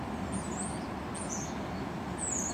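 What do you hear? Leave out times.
Steady low rumble of slow-approaching diesel freight locomotives blended with road traffic, with a steady hum throughout.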